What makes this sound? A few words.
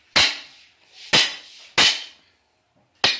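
hammer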